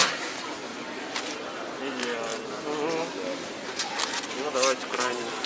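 Luggage being handled on a hard floor: a brief clatter of two or three sharp knocks right at the start, followed by indistinct voices.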